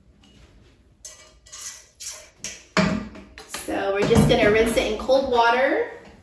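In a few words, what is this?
kitchen sink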